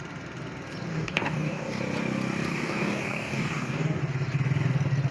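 An engine running close by, growing louder from about a second in and settling into a steady low pulsing sound; a sharp click just before one and a half seconds in.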